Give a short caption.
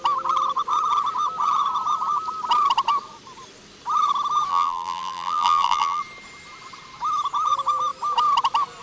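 Zebra dove cooing: long phrases of rapid, staccato coos, repeated again and again with short pauses between them.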